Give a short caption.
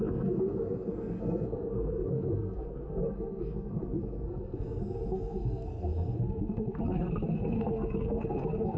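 Muffled underwater noise heard through a camera's housing.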